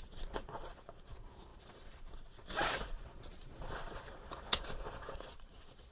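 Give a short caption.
Velcro strap organizers being peeled open on nylon webbing straps.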